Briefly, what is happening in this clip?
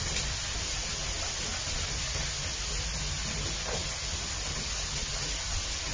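Fried rice sizzling steadily in a wok over a gas flame, with a low steady hum underneath.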